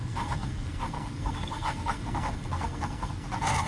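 A pen writing on paper, heard faintly: a run of short scratchy strokes as a word is written, slightly louder near the end.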